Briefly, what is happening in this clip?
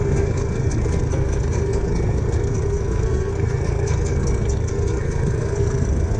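Farmall H tractor's four-cylinder engine running steadily at a constant speed as the tractor drives along, heard up close.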